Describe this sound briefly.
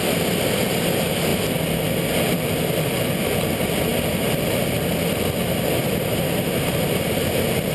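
Steady drone of a propeller airplane's engines and propellers heard inside the cockpit as it descends toward landing.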